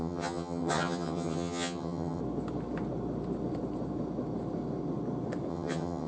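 A few light plastic clicks and taps as an onion powder spice bottle is opened and a plastic measuring spoon scoops from it, over a faint steady hum.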